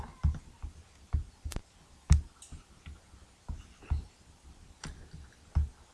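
Irregular computer mouse clicks, about a dozen short clicks each with a light thud, picked up by a nearby desk microphone.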